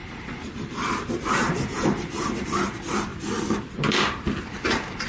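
Pencil scratching on fabric along the edge of an acrylic quilting ruler in a run of short strokes, about two a second. Then a sharp clack and a few lighter clicks as the ruler is lifted off the cutting mat.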